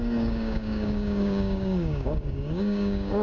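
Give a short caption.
Kawasaki Ninja sport bike engine heard from on board at speed.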